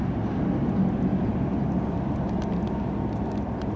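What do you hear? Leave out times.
Steady low mechanical rumble with a constant hum.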